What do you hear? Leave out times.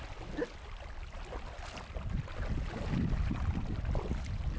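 Wind buffeting a kayak's deck-mounted camera microphone as a low, unbroken rumble, with choppy water splashing and lapping against the hull in scattered short slaps.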